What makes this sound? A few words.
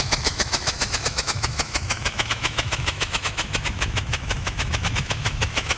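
strobe firework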